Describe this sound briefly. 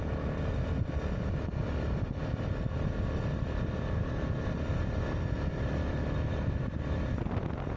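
Yamaha Grizzly ATV engine running steadily at cruising speed, with a low wind rumble on the microphone.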